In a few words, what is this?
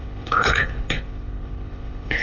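egg separator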